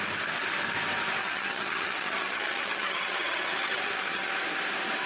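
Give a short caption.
A large audience applauding steadily, slowly dying down.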